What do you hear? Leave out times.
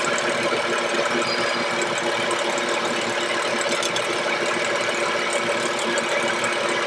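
Wood lathe spinning a gamari-wood blank.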